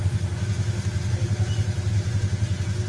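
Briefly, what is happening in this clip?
A motor running with a steady low drone.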